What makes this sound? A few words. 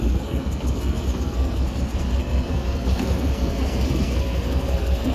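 diesel engine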